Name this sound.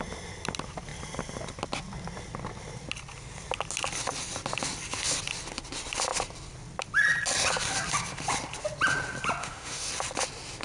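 hound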